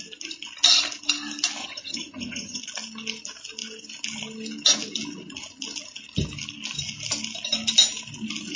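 A steady faint hiss from chicken sizzling in a steel pot, with a few sharp clinks of a steel spoon as spoonfuls of chilli powder are scooped and tipped in.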